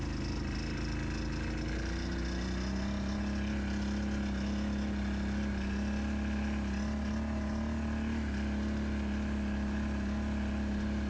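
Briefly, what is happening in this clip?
ATV engine running steadily under way.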